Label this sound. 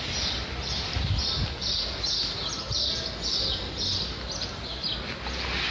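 bird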